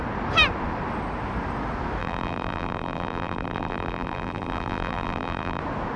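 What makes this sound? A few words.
cry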